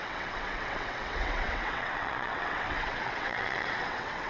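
Steady rushing of a small mountain creek, with a brief low rumble on the microphone about one and a half seconds in.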